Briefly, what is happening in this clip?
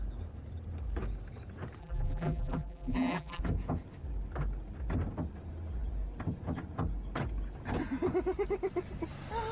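A man laughing in short bursts at a car's window, heard from inside the car, over the low steady hum of the idling engine, with scattered clicks and knocks in between.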